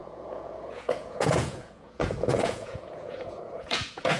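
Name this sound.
skateboard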